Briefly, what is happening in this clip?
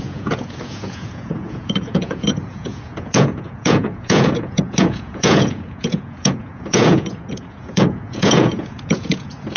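A hammer striking a pin punch against a driveshaft U-joint, driving the old rusted bearing caps out of the yoke.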